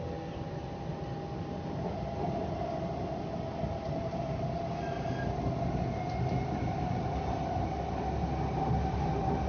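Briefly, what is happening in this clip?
Siemens C651 metro train running between stations, heard from inside the car: a steady rumble of wheels on the track.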